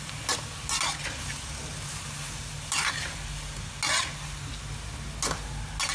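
A metal spatula scraping and turning food in a steel wok during stir-frying: six sharp scrapes at uneven intervals over faint sizzling and a steady low hum.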